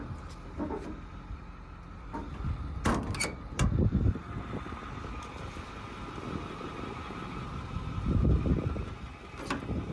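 6.4-litre Power Stroke diesel engine idling steadily, with a few sharp metal clicks and clunks from a tool-body compartment's paddle latch being worked, the loudest about three seconds in.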